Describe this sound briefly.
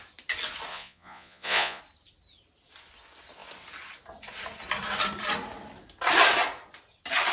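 Steel trowel scraping mortar out of a wheelbarrow and smearing it onto a brick wall, in repeated irregular scraping strokes of uneven length.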